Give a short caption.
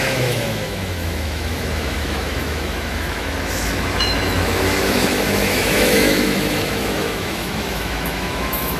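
City street traffic noise.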